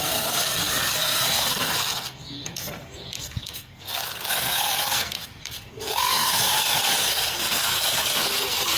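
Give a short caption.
Homemade RC truck's brushed electric motor and gear drive whining, the pitch rising and falling with the throttle as it drives over gravel.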